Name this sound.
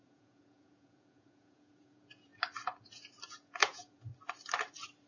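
slime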